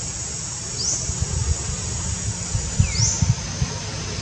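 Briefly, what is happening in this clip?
Steady high-pitched drone of insects.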